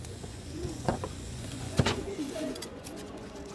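Crackling and sizzling from a wood cooking fire, with two sharp cracks, about a half and one and a half seconds in.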